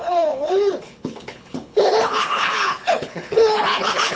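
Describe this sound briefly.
Baby laughing in three long fits, the pitch swooping up and down.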